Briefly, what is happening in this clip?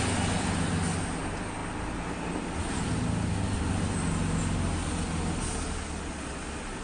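Heavy lorry's diesel engine running at low speed, heard from inside the cab, with the drone rising and falling gently as it moves through traffic.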